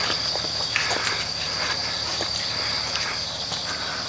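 Insects singing in the grass with a steady high-pitched trill, and the soft irregular crunch of footsteps on a gravel path.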